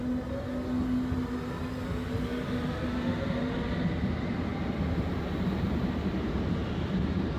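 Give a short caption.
Berlin U-Bahn train pulling out of the station and accelerating: the electric traction motors whine in several tones that rise slowly in pitch over the wheel and rail rumble, growing louder as it gathers speed.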